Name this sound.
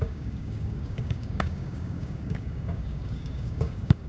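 medicine ball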